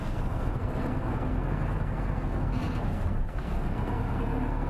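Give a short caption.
Hino Poncho bus heard from inside the cabin: its diesel engine running with road and body noise.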